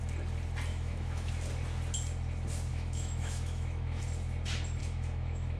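A steady low hum throughout, with a few faint, irregular clicks as a socket wrench works the snowmobile's chain case drain plug loose.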